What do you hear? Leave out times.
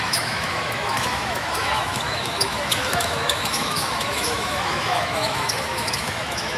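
Basketball game on a hardwood court: a ball bouncing and sneakers squeaking over a steady chatter of voices in a large hall.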